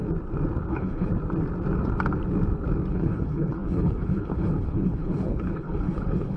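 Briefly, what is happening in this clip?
Steady low wind rumble and road noise on a bike-mounted Cycliq camera's microphone as a bicycle climbs slowly, at about 9 mph, with occasional light clicks and rattles.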